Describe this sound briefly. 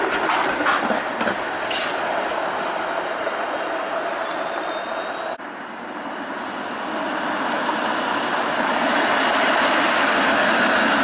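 Toronto Flexity Outlook streetcar passing on its rails: a steady running noise that builds as it approaches.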